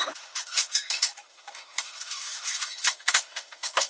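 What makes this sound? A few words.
metal clinking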